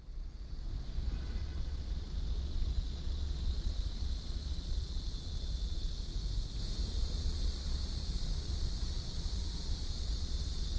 Dachang Rd., Pingzhen Dist. - train runs through
train runs through, Cicadas, Traffic sound